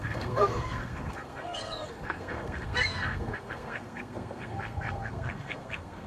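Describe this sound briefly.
Canada geese honking and ducks quacking on the water, calling in irregular bursts.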